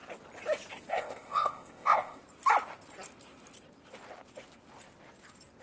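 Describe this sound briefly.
Dogs at rough play, giving a quick run of short yips and play barks.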